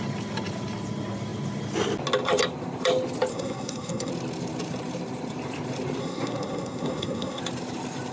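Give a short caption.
Small hard parts being handled.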